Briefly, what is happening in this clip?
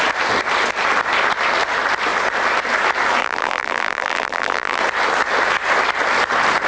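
Theatre audience applauding.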